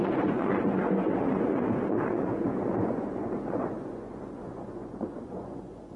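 Thunder: a loud peal with crackles and rumbling that dies away gradually over several seconds.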